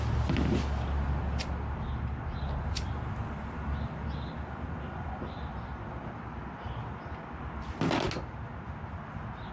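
Small parts being handled on a plastic tote lid: a few light clicks and one louder, short knock about eight seconds in, over a steady low background hum.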